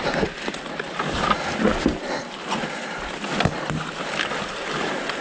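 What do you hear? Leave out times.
Specialized Turbo Levo electric mountain bike riding down a rough dirt trail: steady tyre and trail noise with frequent knocks and rattles as it goes over bumps, a few louder jolts among them.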